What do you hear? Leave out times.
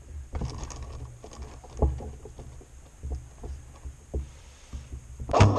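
Low rumbling and scattered knocks from movement on the body-worn camera.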